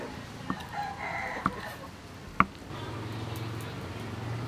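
Kitchen cleaver cutting through tofu and knocking on a wooden chopping board, three sharp knocks about a second apart, the last the loudest. A rooster crows and chickens call in the background, and a low steady hum comes in about three seconds in.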